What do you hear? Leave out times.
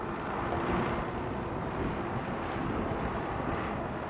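Tractor engine running, with a steady low hum and the sound changing abruptly a few times.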